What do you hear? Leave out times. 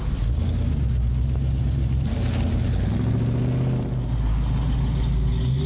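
Classic American V8 muscle car engines rumbling and revving as cars drive past one after another.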